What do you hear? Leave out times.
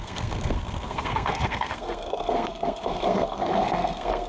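Mountain bike rolling slowly down a dirt trail: tyres crunching over dirt and loose stones, with the bike rattling and knocking over the bumps throughout.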